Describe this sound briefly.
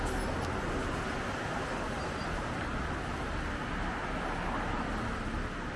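Steady city traffic noise, a low rumble with vehicles going by.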